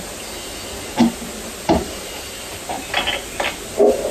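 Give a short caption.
Light clicks and knocks of medicine bottles and small containers being handled and set down on a kitchen bench.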